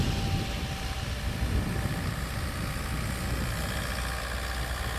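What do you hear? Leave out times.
Toyota Land Cruiser SUV's engine running under load as it ploughs through deep snow.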